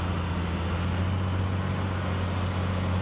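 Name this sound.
tractor engine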